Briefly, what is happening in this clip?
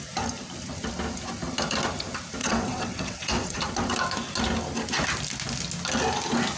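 Besan pakoras deep-frying in hot oil, a steady sizzle.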